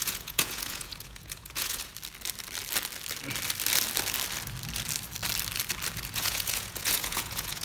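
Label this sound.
plastic bag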